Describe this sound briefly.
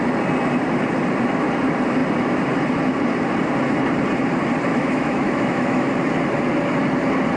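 Electric passenger train running at speed, its wheels rolling over the rails in a steady, even rush of noise.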